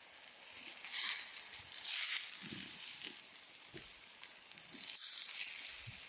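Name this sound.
campfire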